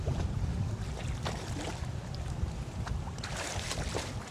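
Wind rumbling on the microphone and water slapping at the boat's side; a little over three seconds in, a hooked cobia starts splashing and thrashing at the surface beside the landing net.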